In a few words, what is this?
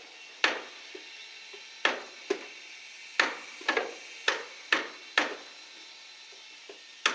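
hammer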